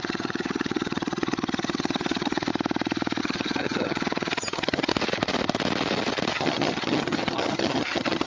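Kawasaki KLX110's small single-cylinder four-stroke engine idling steadily just after starting. About four seconds in, the sound turns rougher and noisier as the microphone comes right up to its Pro Ti-4 aftermarket exhaust and catches the exhaust pulses.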